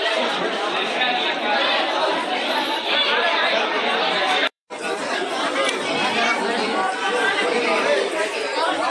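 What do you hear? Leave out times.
Many people talking at once in a large, roofed hall: a steady crowd chatter with no single voice standing out.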